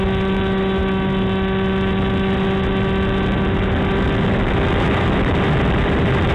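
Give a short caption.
Electric motor and pusher propeller of a Multiplex Easystar RC plane heard from its onboard wing camera: a loud, steady buzzing drone over rushing air noise.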